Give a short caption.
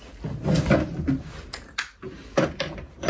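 Small objects being picked up and handled, making short clicks and knocks, with a faint voice murmuring now and then.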